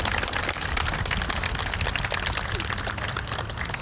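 A small crowd applauding with many overlapping hand claps that thin out towards the end, over a low steady rumble.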